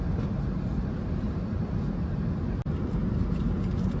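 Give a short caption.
Steady cabin noise of an Airbus A380 in flight: an even, deep rush of engine and airflow noise heard from an economy seat.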